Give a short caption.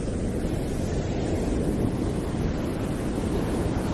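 Ocean surf rushing.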